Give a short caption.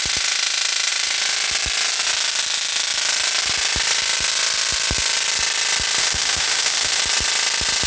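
Tesla coil with a pancake secondary running and firing spark streamers from its top terminal: a loud buzzing crackle with scattered sharp snaps, starting suddenly.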